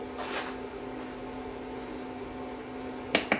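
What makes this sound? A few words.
button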